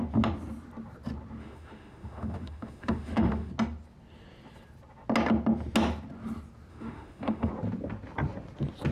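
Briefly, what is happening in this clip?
Irregular clicks and knocks of hand assembly on a wooden wall-bed frame: a long hex wrench turning a machine screw, and metal hardware knocking and rubbing against the wooden panels.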